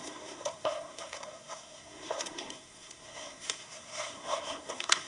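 Hands applying a vinyl decal to a small engine's sheet-metal shroud: soft rubbing and paper handling as the sticker is pressed down and smoothed, with a few light clicks and taps.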